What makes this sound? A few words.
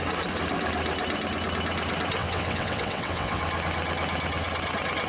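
excavator engine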